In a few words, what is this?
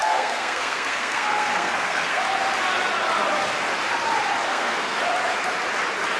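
applause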